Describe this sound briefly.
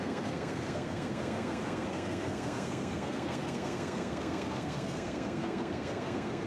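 Freight train of gondola cars rolling past close by: a steady, loud rumble of steel wheels on the rails, with clickety-clack over the rail joints and a steady hum beneath.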